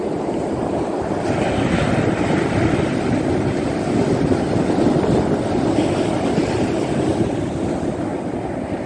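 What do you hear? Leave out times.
Sea surf washing onto a beach.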